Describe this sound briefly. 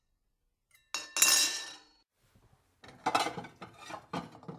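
Small stainless-steel toy pots and pans clinking and clattering as they are picked up and set down on a toy stove, in separate bursts with short silences between. A few light taps leave a brief, clear metallic ring that dies away.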